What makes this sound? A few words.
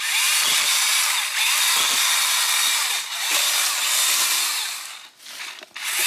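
pole saw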